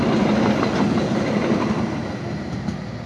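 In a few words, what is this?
train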